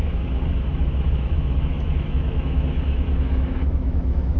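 Heavy truck's diesel engine running steadily at idle, a low rumble with a steady hum. A higher hiss over it stops about three and a half seconds in.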